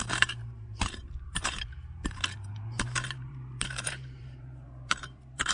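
Metal digging tool striking stony ground and quartz, about nine sharp clinking strikes at an uneven pace of one every half second to a second, as a crystal is dug out of the bank.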